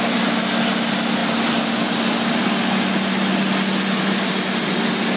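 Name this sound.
diesel engine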